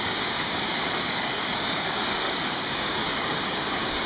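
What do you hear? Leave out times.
Rushing water, a steady, unbroken roar with no surges.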